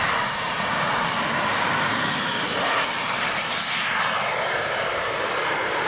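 Turbine engine of a radio-controlled model jet at high power on its takeoff run and climb-out: a loud, steady rushing whine whose pitch drops about two and a half to three and a half seconds in as the jet passes by.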